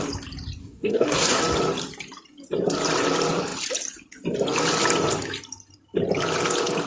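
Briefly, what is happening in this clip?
Electrolux 15 kg top-loading washing machine agitating, in a steady rhythm of back-and-forth strokes, each a burst of motor hum and sloshing water. The basket is held locked, which agitates much better; left alone the basket spins loose during the wash, a fault that a new actuator did not cure.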